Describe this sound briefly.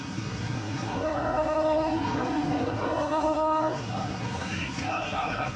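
A moving passenger train, heard from an open coach doorway: the steady rumble of the wheels on the rails, with the locomotive's horn held in two long blasts.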